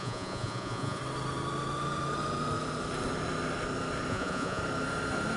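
Motorcycle engine running under way, heard with steady wind and road noise. A thin whine rises slowly as the bike picks up speed.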